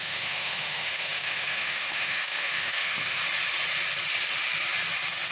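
Chopped tomatoes frying in hot oil with sautéed onions, a steady loud sizzle while they are stirred with a wooden spatula, as the tomatoes start to cook down.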